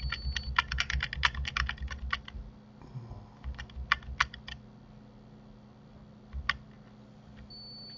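Computer keyboard typing: a quick run of keystrokes for about three seconds, then a few scattered single key clicks.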